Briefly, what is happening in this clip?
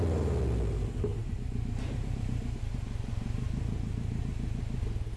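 A 2007 Subaru Impreza WRX STI's turbocharged flat-four starts through a muffler-delete exhaust, with the muffler cut off and straight pipe welded in.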